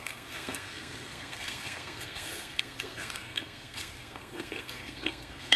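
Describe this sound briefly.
Spoon and dishes clinking during a meal: scattered light clinks.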